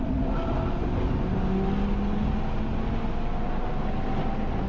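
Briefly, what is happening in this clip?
Audi RS3's turbocharged five-cylinder engine under hard acceleration on a racetrack, its pitch climbing and breaking off again and again, with heavy wind buffeting on the microphone.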